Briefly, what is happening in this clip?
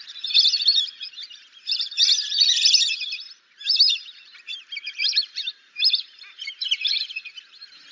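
Lesser whistling ducks calling together: a dense run of high, repeated whistled notes from several birds.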